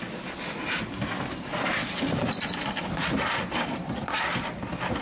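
Cardboard boxes rustling and scraping as a cat pushes its head in among them, in a run of short scuffles that are loudest in the middle.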